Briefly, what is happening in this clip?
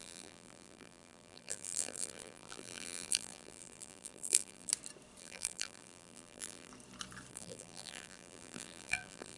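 A man biting and chewing bacon, with mouth sounds picked up up close.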